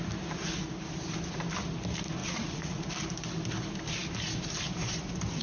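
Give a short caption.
Soft, creamy cloud-cream slime kneaded and folded by hand, giving faint, irregular sticky crackles and small clicks as it is pressed and pulled.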